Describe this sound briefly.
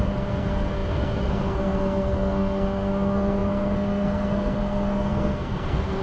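2021 Kawasaki ZX-10R's inline-four engine running at steady cruising revs, with constant wind rush underneath and small shifts in pitch.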